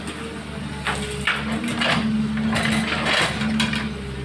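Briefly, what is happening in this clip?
Caterpillar hydraulic excavator working: the diesel engine runs under load with a droning hydraulic whine that shifts in pitch and comes and goes, and several knocks and clanks as the bucket dumps soil into a dump truck bed.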